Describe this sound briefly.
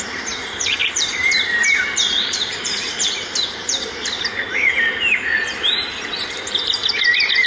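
Small birds chirping and twittering.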